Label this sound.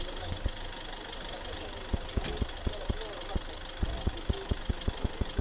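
engine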